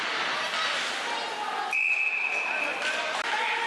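Ice-arena crowd noise with voices calling out. About halfway through, a shrill, steady whistle blast sounds once and lasts about a second.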